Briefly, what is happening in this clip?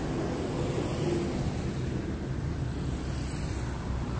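Road traffic along a city street: a steady rumble of cars driving by.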